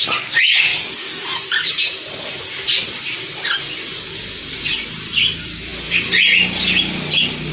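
Cockatiels in an aviary giving short, high chirping calls, many in a row.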